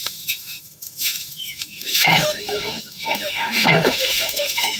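Long metal ladle stirring sugar and water in a large metal degh to dissolve the sugar into syrup, scraping against the pot, with two louder scrapes or knocks about two and four seconds in.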